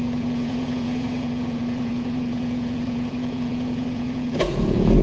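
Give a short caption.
A 2000 Toyota Previa's 2.4-litre four-cylinder engine idling.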